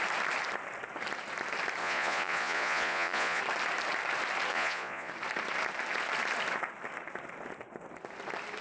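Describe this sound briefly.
Audience applauding.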